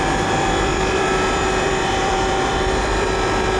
Hotel Parc Belle-Vue, Luxemburg - aircon
various sonic pattern of an aircon, above the hotel garage
(Olympus LS5, Primo EM172)